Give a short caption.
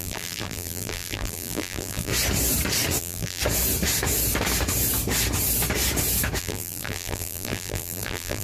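An air pump blowing air through a hose into an inflatable vinyl ATV, with a steady rushing hiss and the vinyl rustling as it fills.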